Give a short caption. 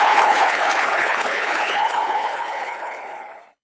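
Live audience applauding and cheering.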